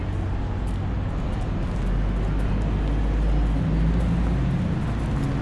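Street traffic: a steady low rumble of passing car engines, with a heavier engine hum coming in about three and a half seconds in.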